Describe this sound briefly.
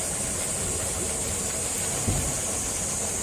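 Steady outdoor ambience at a polar bear pool: a constant high hiss with a low noise of water beneath it. Faint distant voices rise now and then.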